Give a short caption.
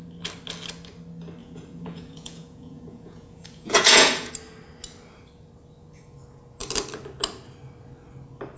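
Scattered small metal clicks and taps as the negative cable is bolted onto a lawn tractor battery terminal.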